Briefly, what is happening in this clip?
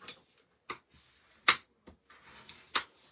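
Cardstock being handled on a wooden desk: soft rustling and sliding of paper.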